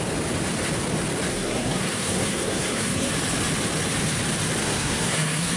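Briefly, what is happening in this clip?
John Deere S660 combine running under load while cutting soybeans with a draper head: a steady mix of engine and threshing machinery noise.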